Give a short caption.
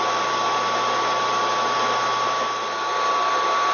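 ZX45 mill-drill running steadily with a constant high whine while milling a cast aluminium block.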